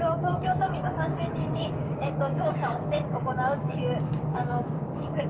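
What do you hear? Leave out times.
A woman making a speech to a crowd in the open air, over a steady low hum.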